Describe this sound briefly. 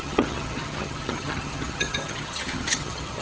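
A person chewing and eating by hand: soft mouth sounds and small clicks.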